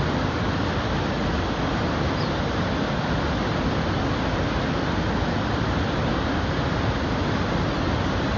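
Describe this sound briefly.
Distant waterfall: a steady, even rush of falling water.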